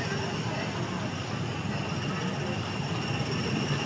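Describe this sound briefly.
Small gasoline engines of Tomorrowland Speedway ride cars running as they circle the track, a steady engine drone with people's voices mixed in.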